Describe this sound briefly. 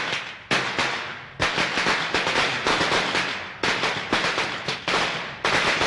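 Firecrackers going off in a fast, dense, continuous crackle of sharp bangs, broken by a few brief pauses.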